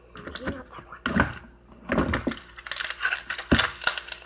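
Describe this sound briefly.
Plastic ice cube tray being worked: a string of sharp cracks, knocks and clatters as ice cubes are loosened and knocked about in the tray.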